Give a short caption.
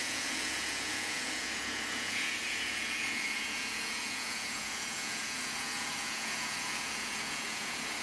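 Water-cooled marble cutting saw running steadily, its blade cutting through a marble slab being fed along the machine bed, a continuous loud hiss of blade on stone and splashing coolant.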